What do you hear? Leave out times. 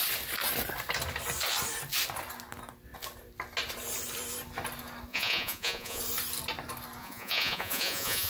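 Pittsburgh hydraulic floor jack being pumped to raise a car, with irregular metallic clicks and clanks from the handle and lifting mechanism.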